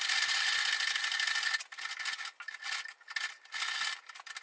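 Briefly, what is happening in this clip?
Metal and wooden parts of a planer-thicknesser being handled while it is converted from jointer to thicknesser.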